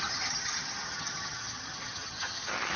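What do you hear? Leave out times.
Steel fabrication shop work: clinks and knocks of steel parts.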